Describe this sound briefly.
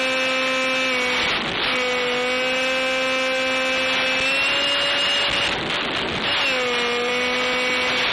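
Electric motor and propeller of a UM Stryker micro flying wing whining steadily, heard from onboard the plane.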